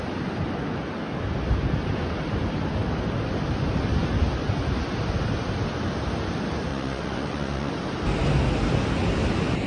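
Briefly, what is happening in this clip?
Sea waves breaking and foamy surf washing up a sandy beach, a steady rushing wash, with wind buffeting the microphone.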